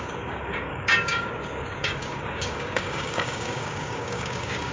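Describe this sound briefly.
Electric arc welding on a steel barrier: a steady crackling hiss from the arc, with scattered sharper pops.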